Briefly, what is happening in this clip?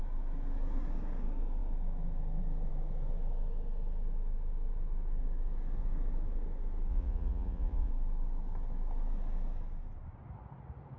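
Street traffic on a busy road: several vehicles swell and fade as they pass, over a steady low rumble of wind buffeting the microphone.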